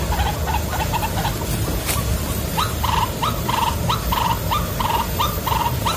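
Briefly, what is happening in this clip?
White-breasted waterhen calling.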